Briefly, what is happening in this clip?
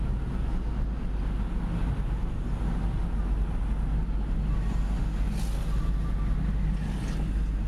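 Moving car heard from inside the cabin: a steady deep rumble of engine and road, with a low engine hum.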